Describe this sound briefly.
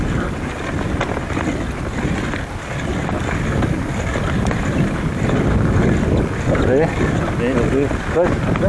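Wind buffeting a handlebar-mounted camera's microphone, with the low rumble of a bicycle rolling over a bumpy grass track.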